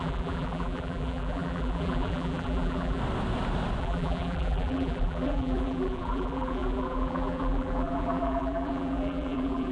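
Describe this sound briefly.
Honda S2000 prototype's engine running hard at speed, heard from inside the open cockpit with heavy wind and road noise.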